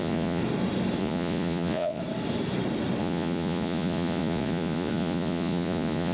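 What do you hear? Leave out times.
Steam hissing steadily from GWR 5600-class 0-6-2T tank engine 5643, standing at the head of its train.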